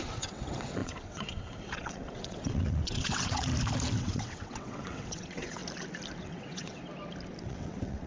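Shallow creek water splashing and trickling around a rubber-mesh landing net handled in the water, with small scattered knocks, and a louder stretch of splashing about two and a half seconds in.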